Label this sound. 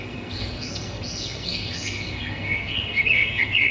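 birds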